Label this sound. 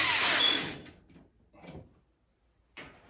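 electric drill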